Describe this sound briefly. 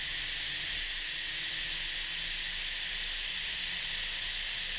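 Car driving at speed, heard from a camera on its bonnet: a steady rush of wind over the microphone with the engine running underneath.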